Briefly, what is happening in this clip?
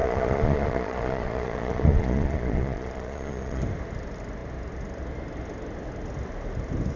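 Bicycle rolling over wet station paving, a steady rushing noise of tyres and moving air on the bike-borne camera.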